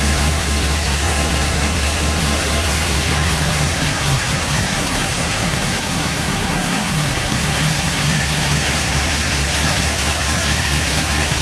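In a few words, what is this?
motorcycle engine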